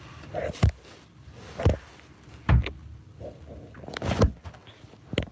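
A series of five loud, sharp thuds, irregularly spaced about a second apart.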